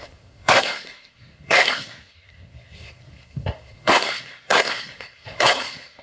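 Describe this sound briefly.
Handgun shots fired in quick pairs and singles, about twenty in all.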